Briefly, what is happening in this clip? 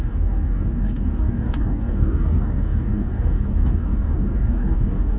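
Steady low road and engine rumble inside a moving car's cabin, with a couple of faint clicks.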